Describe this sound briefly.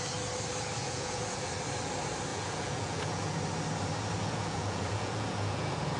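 Steady outdoor background noise.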